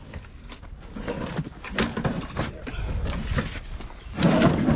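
Plastic harvest baskets and packboards being loaded into a pickup truck bed: a run of irregular knocks, bumps and scrapes, loudest about four and a half seconds in.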